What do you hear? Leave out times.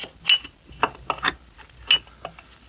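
Ratchet and socket backing out loosened cylinder head bolts on a 5.7L Hemi: about a dozen faint, sharp metallic clicks and clinks at uneven intervals.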